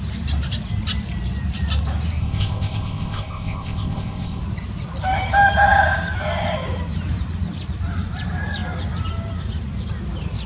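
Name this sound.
rooster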